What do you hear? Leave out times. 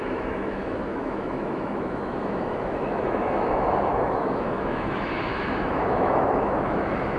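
Jet engine noise from an Airbus A320-232 on landing approach, its IAE V2500 turbofans giving a steady rushing sound with a low hum under it. It slowly gets louder.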